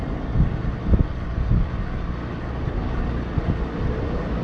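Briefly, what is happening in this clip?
Riding noise on a 20-inch folding e-bike: a steady rumble of wind on the microphone and tyres on the road, with a few sharp knocks from bumps.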